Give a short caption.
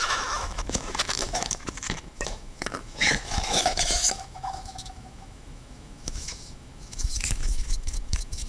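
Cosmetic containers being handled: plastic caps unscrewed and twisted open, and applicator brushes and wands dabbed and scraped against a glass dish. This makes an irregular string of clicks and taps.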